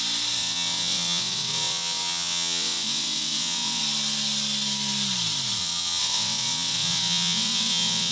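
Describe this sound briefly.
Ducati Multistrada 1200's Testastretta V-twin running through a MIVV Speed Edge aftermarket exhaust, revving up and dropping back several times. The pitch climbs, falls off sharply, climbs again and holds steady in places.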